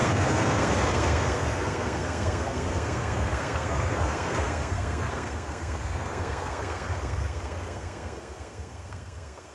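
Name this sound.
surf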